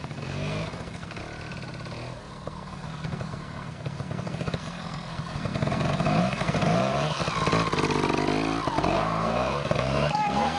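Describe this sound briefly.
Trials motorcycle engines idling and being revved in short throttle blips, the pitch jumping up and falling back.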